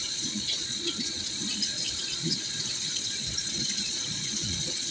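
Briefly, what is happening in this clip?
A knife chopping spinach on a plastic cutting board, several quick strokes.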